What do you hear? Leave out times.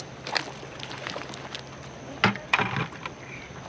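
A steady low engine hum, with scattered knocks and crunches of handling and footsteps on gravel.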